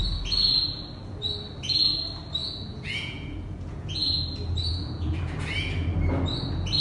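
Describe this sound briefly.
Domestic canaries calling.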